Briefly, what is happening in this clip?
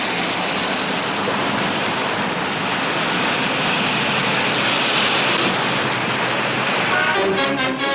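1950s sedan engine running with steady road and engine noise.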